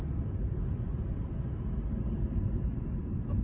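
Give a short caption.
Road and engine noise heard from inside a moving car: a steady low rumble.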